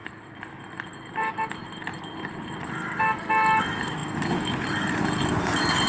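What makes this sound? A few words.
car horn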